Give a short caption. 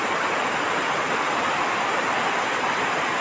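Waterfall pouring over rocks.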